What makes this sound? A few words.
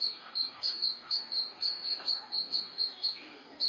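animal chirp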